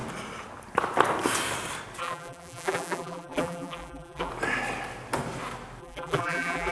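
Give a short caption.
Plate-loaded lying hamstring curl machine worked through steady reps, its lever arm clunking and rubbing softly.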